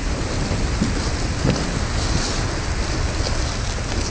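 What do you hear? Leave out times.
Steady low rumble of wind buffeting the microphone.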